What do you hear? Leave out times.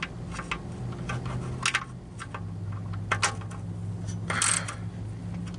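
Socket ratchet and metal tools clicking and clinking irregularly as the transmission oil pan bolts are run in against a new gasket.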